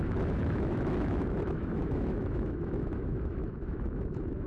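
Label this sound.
wind noise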